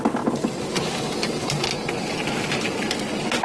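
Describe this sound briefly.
HO-scale Jouef TGV V150 model power car running along the track on its newly fitted DCC decoder: a faint steady running noise from the motor and wheels, with a few light clicks scattered through it. The drive is new and not yet run in, and it runs a little jerky.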